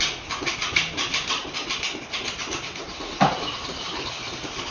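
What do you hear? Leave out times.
Hand ratchet wrench clicking in quick runs as a bolt on a BMW N46 engine's cylinder head is turned.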